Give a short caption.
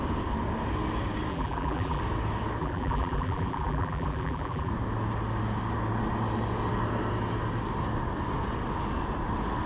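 Steady wind and road noise from riding a bicycle in city traffic.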